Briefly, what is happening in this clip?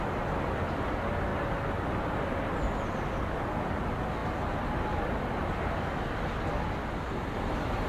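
Outdoor ambience.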